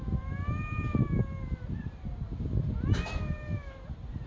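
A cat meowing: one long, wavering meow that fades out about two seconds in, then a second, shorter meow about three seconds in, over low background noise.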